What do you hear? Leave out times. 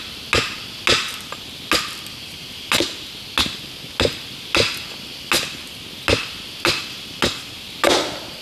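Wooden baton striking the top of an upright log to split it: a few scattered blows.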